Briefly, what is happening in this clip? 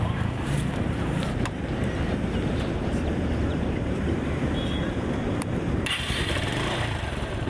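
Bajaj Pulsar 150's single-cylinder engine running at idle.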